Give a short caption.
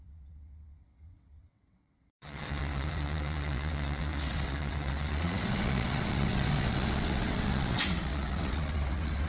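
Automated side-loader garbage truck working at the curb. Its diesel engine revs up, holds and drops back several times as it cycles through cart pickups, with sharp knocks and clatter among the carts.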